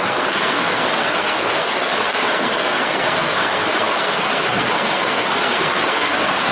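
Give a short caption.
Rushing water of a rocky stream: a steady, even hiss of fast-flowing water over stones.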